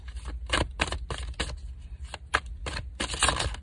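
A deck of oracle cards being shuffled by hand: irregular soft slaps and riffles of cards, with a quick run of them a little past three seconds in.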